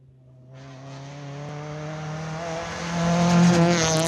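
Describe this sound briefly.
Ford Focus rally car's engine running hard as it passes on a snow stage.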